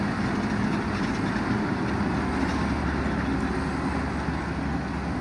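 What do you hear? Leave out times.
JCB Fastrac 4220 tractor's six-cylinder diesel engine running steadily under load while pulling a reversible plough through the soil.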